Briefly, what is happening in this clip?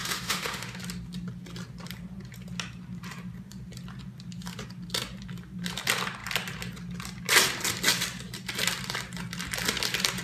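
Red gift wrapping crinkling and rustling in the hands as a small present is unwrapped.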